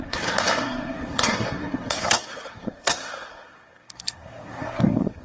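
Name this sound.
airplane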